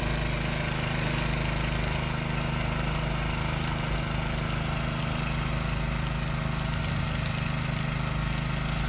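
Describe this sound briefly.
Steady engine drone from a slow-moving pickup truck towing a water-tank sprayer trailer that wets down recycled asphalt millings, with a constant hiss over it.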